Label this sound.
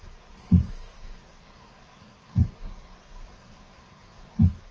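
thump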